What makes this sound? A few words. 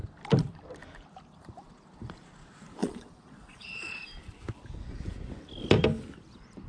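kayak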